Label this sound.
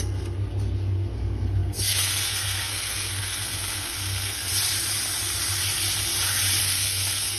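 frying food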